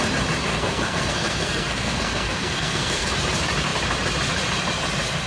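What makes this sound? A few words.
freight train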